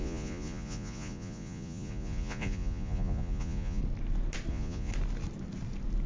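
Tissue rubbed over a silicone pimple-popping practice pad by nitrile-gloved hands: soft rubbing and crinkling with a low rumble and a few sharp clicks, the loudest about four and a half seconds in.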